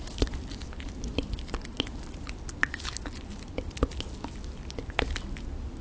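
Close-miked ASMR hand sounds: skin rubbing and pressing, giving sharp, irregular sticky clicks and crackles.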